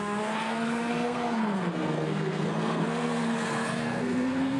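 Several banger racing cars' engines revving hard as they race round the oval. The pitch climbs, drops away about two seconds in, then rises again as a car passes close by.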